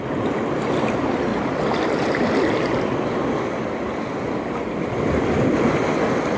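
Sea waves washing at the shore, a steady rushing noise that swells briefly about five and a half seconds in.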